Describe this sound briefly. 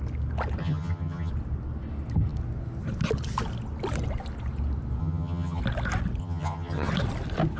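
Kayak paddling: the paddle blades dipping and splashing in the water in irregular strokes, with several sharp knocks.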